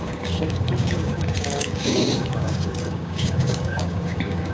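Someone chewing a mouthful of samosa, with small crackles and clicks as the fried pastry is broken apart by hand. About two seconds in there is one short, louder rush of noise.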